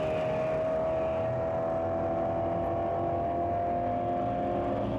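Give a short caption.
Drag-race cars, a Fox-body Mustang 5.0 among them, idling at the starting line.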